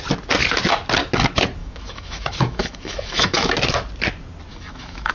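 Tarot cards being shuffled by hand: a quick run of crisp card clicks for about two seconds, then a few scattered flicks that stop about four seconds in.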